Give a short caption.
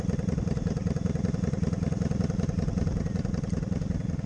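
Motorcycle engine idling steadily with an even, low rumble.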